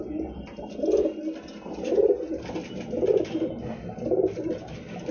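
Domestic pigeons of the Kabli and Madrasi breeds cooing in a small room, a low coo repeating about once a second.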